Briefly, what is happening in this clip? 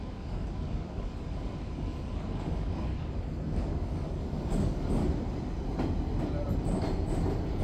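R188 subway train pulling into an elevated station, its rumble growing louder as it nears.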